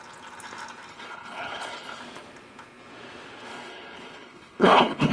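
Used engine oil trickling and dripping from a loosened oil filter on a Kawasaki 17 hp K-series engine into a drain pan, a faint steady pouring as the crankcase drains. A brief louder sound about five seconds in.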